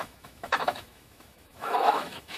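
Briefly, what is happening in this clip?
Hand screwdriver backing screws out of the spoilboard on a 3018 Pro CNC's aluminium table.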